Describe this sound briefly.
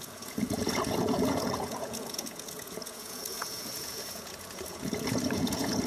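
Underwater recording of a diver's exhaled breath bubbling.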